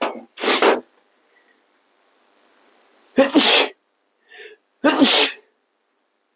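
A man sneezing three times, the sneezes a few seconds apart.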